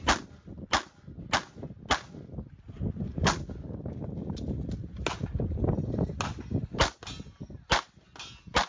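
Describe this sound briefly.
Competition pistol gunfire: dozens of sharp shots, mostly in quick pairs, fired in strings separated by short pauses, with a low rumble between the strings.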